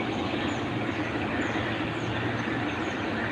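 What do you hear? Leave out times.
Steady low outdoor background rumble, with faint short high chirps scattered throughout.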